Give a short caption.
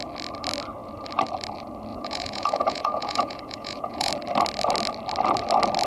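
Bicycle riding along a paved cycle path, heard from a camera on the moving bike: a steady rolling rumble of tyres and frame, with frequent small clicks and rattles over the surface.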